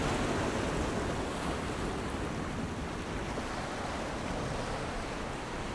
芹壁村, Beigan Township - sound of the waves
Sound of the waves Pat tide dock
Zoom H6 +Rode NT4